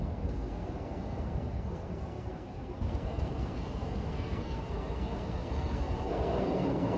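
A Keihin-Tohoku Line E233 series electric commuter train running past on the tracks. It is a steady rumble that builds from about halfway in and grows clearly louder near the end as the train comes alongside.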